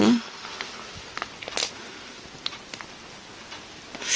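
A few faint, short crackles and clicks of a plastic food wrapper being handled, in an otherwise quiet room.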